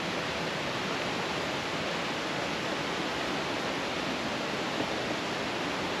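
Steady rushing of water falling into a mountain river pool, a small waterfall or cascade running constantly.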